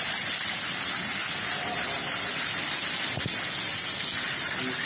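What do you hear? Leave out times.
Steady hiss of water running over wet ground while a hand scrubber works over the hair of an Asian elephant's tail.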